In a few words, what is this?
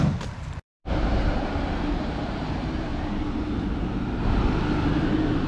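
road traffic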